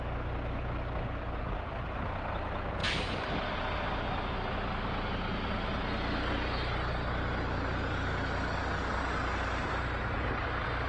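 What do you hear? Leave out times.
Volvo FH12 460 truck's diesel engine idling steadily.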